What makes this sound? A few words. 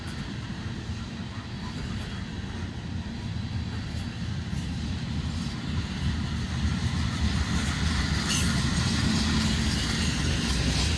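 freight train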